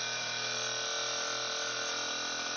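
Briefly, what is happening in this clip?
Lapidary trim saw's diamond blade cutting through a slab of Indonesian petrified palm: a steady, loud grinding whine with a high hiss.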